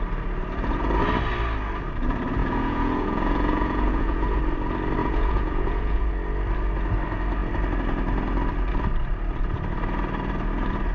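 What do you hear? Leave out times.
Dirt bike engine running while riding a rough singletrack trail, the throttle rising and falling a little, with knocks and rattles from the bike over the bumps.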